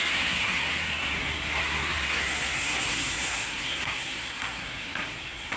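Feet of a column of marchers striking the ground together in step, about twice a second, coming through from about halfway in as a steady hiss fades.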